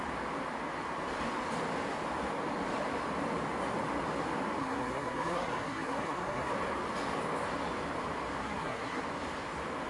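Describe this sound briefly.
Inside a Bucharest Metro M2 train car running through a tunnel: the steady rush and rumble of the wheels on the rails and the air around the car, with a couple of faint clicks.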